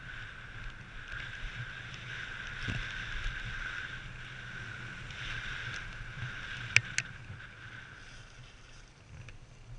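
Ride noise of a downhill mountain bike heard from a helmet camera: a steady rush of wind over the microphone and tyres rolling over dirt and gravel, with a constant buzzing tone underneath. Two sharp clacks about seven seconds in as the bike jolts over the rough ground.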